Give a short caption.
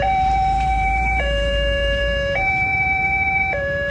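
Railway level crossing warning alarm sounding a two-tone high–low signal.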